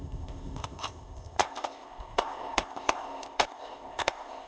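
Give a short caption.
Wind rumbling on the microphone.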